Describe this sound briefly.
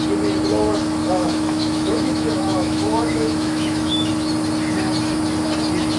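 Indistinct voices of people talking at a distance, over a steady low hum.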